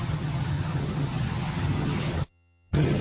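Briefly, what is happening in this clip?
Steady outdoor background noise: a low rumble under a constant high hiss, with no monkey calls.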